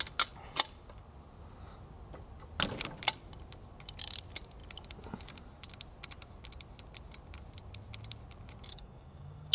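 Metal clinks and knocks from a spark plug socket and extension being fitted and turned on a spark plug in a Rotax 582 two-stroke's cylinder head, followed by a run of quick light ticks in the second half as the plug is worked loose.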